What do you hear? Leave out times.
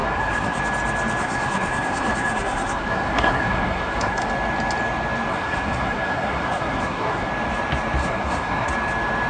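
Steady blower hiss with a thin, constant high whine, typical of a hot-air rework station's fan running at the repair bench, with a few faint clicks as the iPhone logic board is handled.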